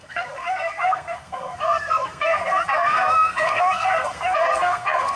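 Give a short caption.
Beagle hounds baying on a rabbit's trail: several hounds giving voice at once in overlapping, wavering cries.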